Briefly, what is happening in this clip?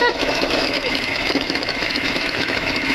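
Bosch electric hand mixer running steadily, its twin beaters whipping instant coffee, sugar and a little water in a plastic jug. This is the beating stage of frothy whipped coffee, which goes on until the mixture turns pale and thick.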